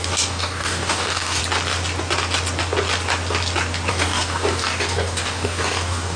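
Close-miked eating of crispy roasted pig with rice: a quick, irregular run of wet smacks, crunches and crackles from chewing, over a steady low hum.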